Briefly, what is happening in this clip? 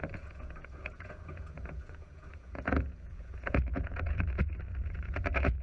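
Water rushing and slapping against the hulls of a Nacra 5.0 sailing catamaran under way, in many short uneven splashes.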